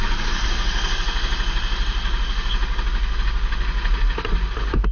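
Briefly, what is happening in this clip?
Racing kart engine running hard on track, heard from a helmet-mounted camera.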